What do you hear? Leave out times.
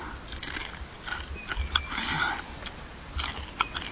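A person eating fried scorpion: crunching, chewing and lip-smacking, with irregular sharp crackles throughout.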